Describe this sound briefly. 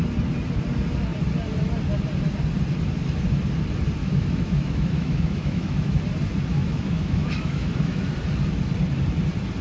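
Steady low cabin rumble of an Airbus A380-800 taxiing on the ground, heard from inside the passenger cabin.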